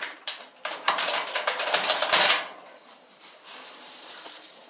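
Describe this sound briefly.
Metal clicks and rattling as the power cord and its fittings are worked loose from the dryer's terminal block on the sheet-metal back panel.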